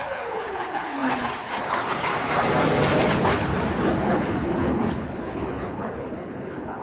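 A fast vehicle passing by: its engine tone drops steeply in pitch over the first second and a half, then a loud rush swells to a peak about three seconds in and dies away near the end.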